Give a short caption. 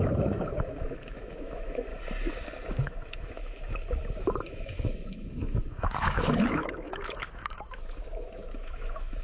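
Sea water sloshing and gurgling around an action camera held just under the surface, heard muffled through the camera's waterproof housing.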